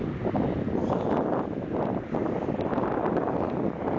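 Wind buffeting the microphone, a loud uneven rumble that holds through the whole stretch.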